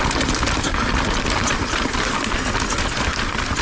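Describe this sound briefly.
Santa Cruz Megatower enduro mountain bike ridden down a dirt trail: a steady rumble of tyres rolling over the ground, with knocks and rattles from the bike. The noise drops briefly several times.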